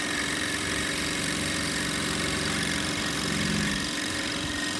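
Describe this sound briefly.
Scroll saw running, its reciprocating blade cutting through a small block of wood with a steady, rapid buzz.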